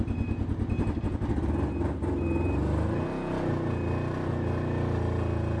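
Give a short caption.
Yamaha Apex snowmobile's 1000 cc four-cylinder four-stroke engine running rough, sounding like a diesel: the running problem the sled has.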